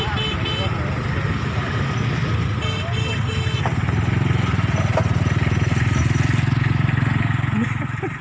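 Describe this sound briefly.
Outdoor roadside noise with a motor vehicle running and indistinct voices.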